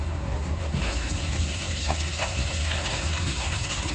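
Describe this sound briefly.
Kitchen knife drawn through grainy semolina dough in a foil tray, scoring the cutting lines.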